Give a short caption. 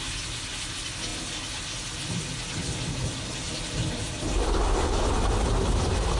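Simulated thunderstorm: a steady hiss of rain over a low, shifting rumble.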